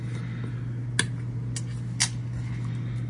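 A few sharp clicks about a second apart over a steady low hum: toggle switches being flipped on a bench power box to switch on battery and ignition feeds to a disconnected engine computer.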